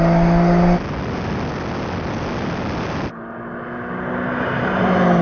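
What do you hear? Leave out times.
High-performance car engine pulling hard under full-throttle acceleration, its note climbing slowly in pitch.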